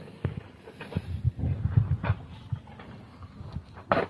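Water buffalo feeding on dry straw at a manger: irregular crunching and rustling of the fodder, with a run of low thuds in the middle.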